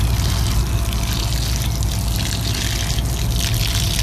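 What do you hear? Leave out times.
Water pouring in a steady trickle from the spout of a plastic watering can and splashing onto mulched soil.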